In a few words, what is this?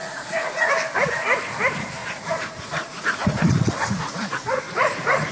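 dog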